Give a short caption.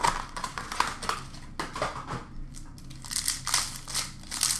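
Trading-card pack wrappers being torn open and crinkled, with cards handled between the tears.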